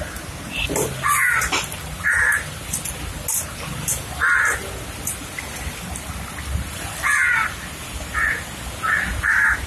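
A bird calling over and over: about ten short calls, each under half a second, spaced irregularly.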